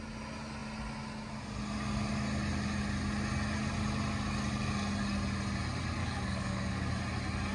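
A truck engine running steadily at an even pitch, getting louder about two seconds in.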